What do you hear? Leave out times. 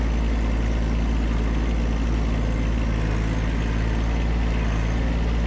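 John Deere 1023E compact tractor's three-cylinder diesel engine running steadily, loud and even throughout.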